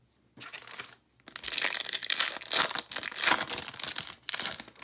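Trading card pack wrapper of a Marvel Annual 2021-22 hobby pack being torn open by hand: a couple of short rustles, then about three and a half seconds of loud, continuous crinkling and tearing.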